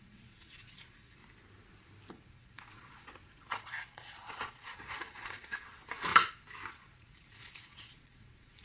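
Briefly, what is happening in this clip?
Hands handling a plastic hair clipper and its clip-on guide comb, with the motor off. Fingers rub and rustle on the plastic, with a few sharp plastic clicks.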